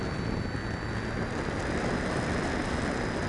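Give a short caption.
Onboard audio from an RC Easy Glider model plane in flight: a steady rush of airflow over the airframe and microphone, with a faint steady drone and a thin high whine that drifts slightly in pitch.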